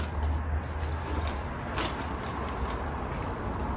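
Steady low background hum with a faint click about two seconds in.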